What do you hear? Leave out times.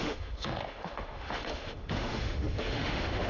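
Snowboard riding.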